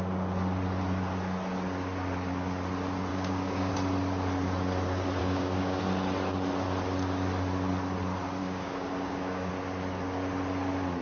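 Battery-powered electric lawn mower running while cutting grass: a steady motor and blade hum that fades out near the end.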